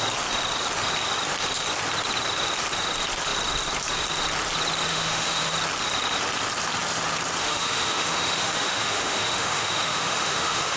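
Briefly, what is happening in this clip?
Heavy rain falling steadily on trees and grass.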